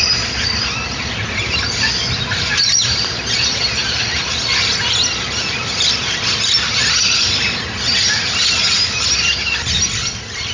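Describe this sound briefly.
Birds chirping and calling in a busy chorus of short, high calls.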